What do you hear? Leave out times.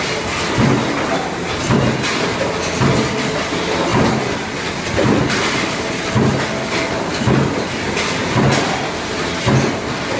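Sheet-metal forming machinery running: a steady mechanical clatter from roll-forming lines.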